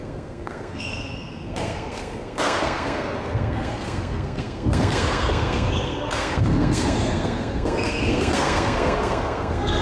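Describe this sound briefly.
Badminton rally: several sharp, unevenly spaced hits of rackets on the shuttlecock, and players' footsteps thudding on the court, all echoing in a large sports hall, with voices in the background.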